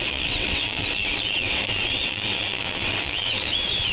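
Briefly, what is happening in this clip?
Ospreys calling at the nest: rapid, high-pitched chirps repeated throughout, over a low rumble.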